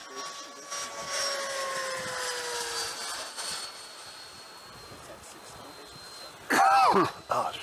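Electric ducted-fan RC jet whining in flight, its pitch dropping slightly as it passes about two and a half seconds in. Near the end, a brief loud vocal sound close to the microphone.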